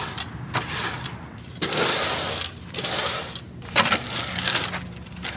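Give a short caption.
Metal fan rake's thin steel tines scraping across dirt and straw in repeated strokes. Sharp metallic ticks and clicks fall between longer scraping sweeps.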